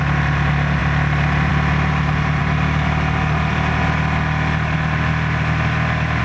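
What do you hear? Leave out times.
Bandolero race car's single-cylinder Briggs & Stratton engine running steadily at racing speed, heard loud from inside the open cockpit.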